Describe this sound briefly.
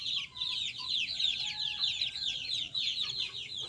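A flock of backyard chickens clucking and calling.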